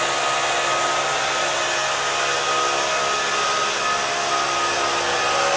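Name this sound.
leaf blower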